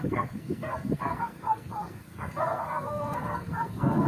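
A dog barking in short yelps, then a drawn-out whining howl from about halfway that grows louder near the end.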